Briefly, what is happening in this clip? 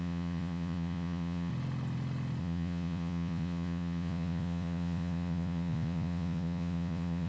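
Suzuki GSX-R1000's inline-four engine idling steadily.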